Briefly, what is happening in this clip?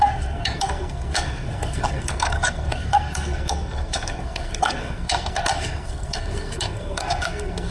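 Thread tap being wound by hand into the oil-pan drain-plug hole, cutting a new thread for a helicoil.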